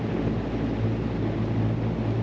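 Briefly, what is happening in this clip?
A boat's engine running steadily, a low hum under wind and water noise.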